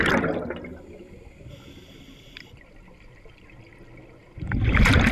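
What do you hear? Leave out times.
Scuba diver breathing underwater through a regulator: three loud rushes of exhaled bubbles, the last one weaker, with short faint hisses of the demand valve on each inhale between them.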